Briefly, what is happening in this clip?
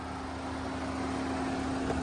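The 2009 Chevy HHR SS's turbocharged 2.0-litre Ecotec four-cylinder engine idling steadily. It grows louder.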